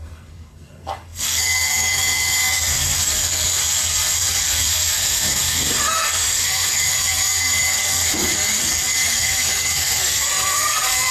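Pen-style tattoo machine buzzing steadily as it shades skin. After a few brief blips it switches on about a second in and runs at an even, unchanging speed.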